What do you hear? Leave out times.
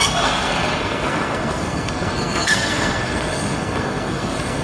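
Steady background noise of a busy lobby.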